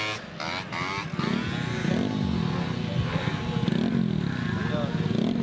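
Small 50cc moped engines running close by, revved up and down with the pitch rising and falling in swells about once a second.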